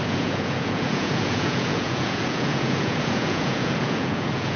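Steady rushing hiss of an ammonium nitrate fluid bed, with compressed air blown up through the prill pellets to keep them flowing like a liquid.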